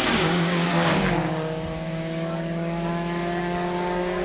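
Street race cars running at high revs down the road. One passes close with a loud rush about a second in, then a steady high engine note carries on as the cars pull away.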